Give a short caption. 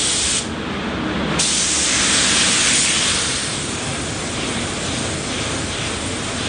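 Gravity-feed compressed-air paint spray gun hissing steadily as it sprays clear coat onto a car bumper.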